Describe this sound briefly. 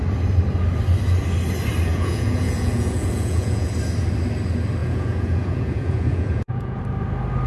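Diesel freight train passing close by: the locomotives' low engine rumble gives way to the steady rolling noise of double-stack container cars.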